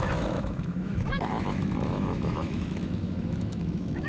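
Off-road motorcycle engine running strongly, then dropping to a low rumble about half a second in. A few short high animal calls come in near the end.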